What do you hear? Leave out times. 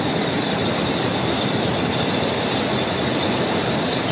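Outdoor background: a steady wash of distant noise with a constant thin high-pitched tone.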